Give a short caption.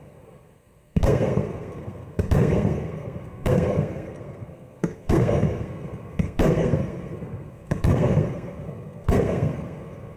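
A MAXSEM MC116 "Scintillant" consumer fireworks cake, 1-inch calibre and 64 shots, firing shots in sequence.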